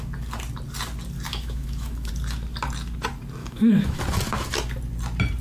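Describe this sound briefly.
Close-miked eating of crispy fried chicken by hand: a run of small crunches and wet chewing sounds.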